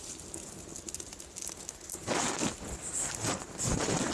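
Dry sticks rustling and crackling in a wood fire under a cooking pot on a clay stove, a few short crackles and rustles starting about two seconds in.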